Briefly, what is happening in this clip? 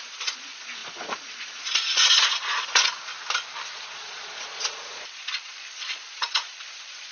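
Gloved hands handling and assembling a Coleman Northstar gas lantern: scattered metal clicks and taps from its cage, cap and gas canister.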